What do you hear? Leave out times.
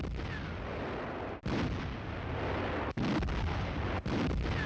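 Artillery fire: repeated heavy gun reports, each with a sudden onset trailing off into rumble, mixed with gunfire.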